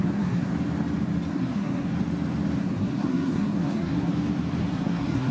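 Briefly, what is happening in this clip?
Heavy diesel engine of road-construction machinery running steadily under load, with a steady low hum over a broad rumble.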